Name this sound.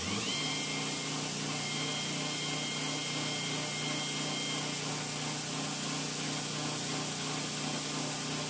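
belt grinder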